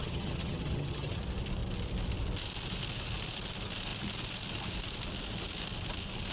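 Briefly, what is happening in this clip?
Heavy rain hitting a moving car's windshield and roof over low road rumble.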